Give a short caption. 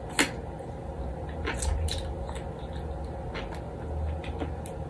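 A person chewing a mouthful of cooked asparagus close to the microphone, with scattered small mouth clicks and crunches.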